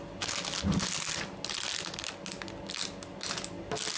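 Clear plastic packaging bag crinkling in irregular crackles as it is handled.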